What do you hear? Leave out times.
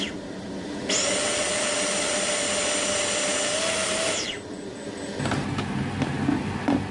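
Baby food maker's blender motor pureeing cooked rice and vegetables in its plastic jug.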